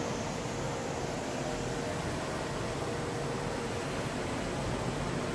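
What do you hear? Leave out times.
Empire DCM-200A dust collector's fan running steadily on the blast cabinet: a constant rush of air with a steady mid-pitched hum in it.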